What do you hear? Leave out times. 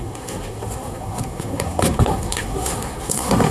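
Cardboard product box being handled and opened: the paper sleeve slid off and the inner box worked open, giving irregular light taps, clicks and scrapes of card.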